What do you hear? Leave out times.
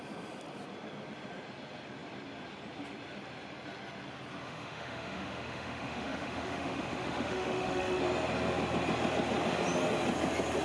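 A Sperry hi-rail rail-inspection truck running along the track.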